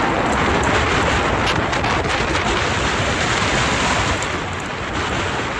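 Strong wind buffeting the microphone: a loud, steady rushing noise.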